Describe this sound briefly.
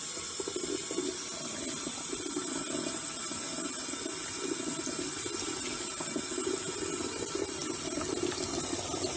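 Water running steadily from a tap in a thin stream and splashing onto the counter and into a mug.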